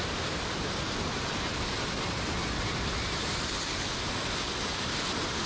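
Sea surf churning and washing against the rocky base of a cliff: a steady, even rushing.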